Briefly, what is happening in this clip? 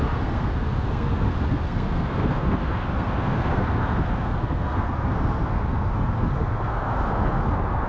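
Car driving on city streets: steady tyre and road noise with engine sound, swelling a little now and then.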